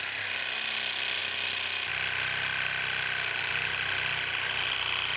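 Reciprocating saw with a carbide-tipped blade running steadily as it cuts through a hardened steel shaft, which has resisted the saw. About one and a half seconds in, its sound changes and takes on a deeper note.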